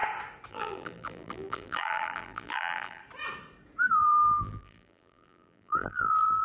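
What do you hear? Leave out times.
Beagle puppy whining.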